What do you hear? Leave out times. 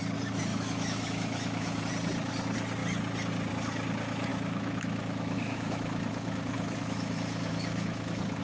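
Boat engine idling, a steady low hum that holds even throughout.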